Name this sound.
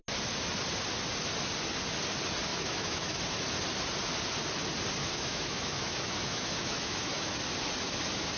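water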